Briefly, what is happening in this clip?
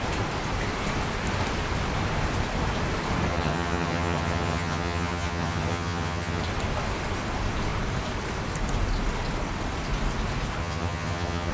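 Steady, even hiss with faint scattered ticks.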